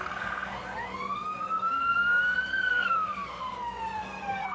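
An emergency vehicle siren changing pattern: a fast pulsing tone stops just under a second in, giving way to a slow wail that rises for about two seconds and falls for about two, then two quick upward sweeps near the end.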